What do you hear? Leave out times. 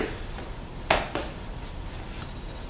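Sharp clacks, taps and scuffs from a Kenpo double-stick form: the pair of sticks knocking and shoes striking and sliding on a concrete floor.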